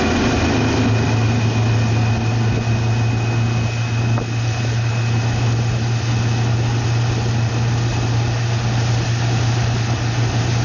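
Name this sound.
motorboat engine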